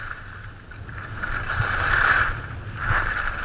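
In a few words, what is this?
skiing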